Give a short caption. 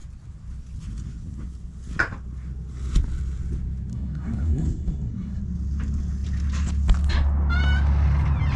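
A cat purring.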